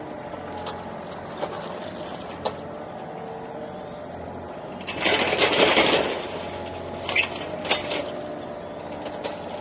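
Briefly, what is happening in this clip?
Remote-control toy excavator running: a fast, buzzing engine-like rattle.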